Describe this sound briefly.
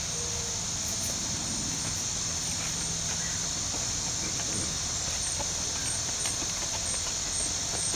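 Steady high-pitched chorus of insects such as crickets.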